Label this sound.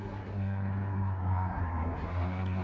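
car engine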